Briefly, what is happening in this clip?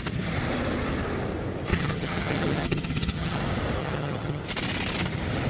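Twin-barrel 23 mm anti-aircraft cannon firing long, almost unbroken bursts of rapid automatic fire.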